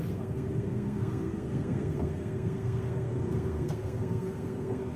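SNCF Z 20500-series (Z2N) double-deck electric multiple unit Z 20781 running, a steady hum over a continuous low, uneven rumble.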